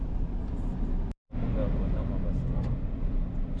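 Steady low rumble of road and engine noise inside the cab of a Toyota Hilux Revo pickup on the move. The sound cuts out completely for a moment about one and a half seconds in, then resumes.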